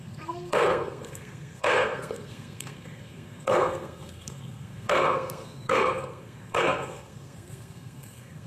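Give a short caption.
Kitchen knife chopping raw chicken on a thick wooden chopping block.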